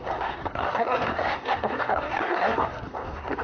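Latex modelling balloons, a Qualatex 350 among them, squeaking and rubbing in the hands as the balloon is tied end to end and twisted, in short irregular squeaks and scrapes.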